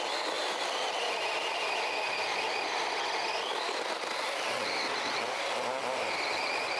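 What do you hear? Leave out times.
DeWalt 12-inch cordless electric chainsaw running and cutting through a log about 12 inches thick, more than the roughly 8 inches it is meant for.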